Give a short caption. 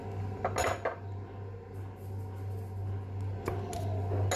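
Kitchen utensils and dishes clinking and knocking on the counter while food is wrapped.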